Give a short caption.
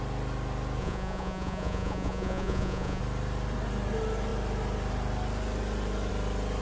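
A steady engine hum, even and unbroken, with faint voices murmuring underneath.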